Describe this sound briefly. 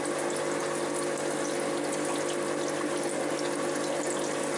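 Aquarium filter running: steady trickling, splashing water over a constant low hum.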